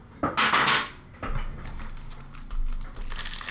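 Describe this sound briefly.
Upper Deck hockey card boxes and packs being opened by hand: irregular tearing and crinkling of pack wrappers and cardboard, with several sharp rips.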